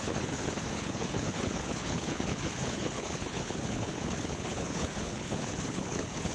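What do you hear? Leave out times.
Wind buffeting the microphone: a steady rushing noise with no clear engine note.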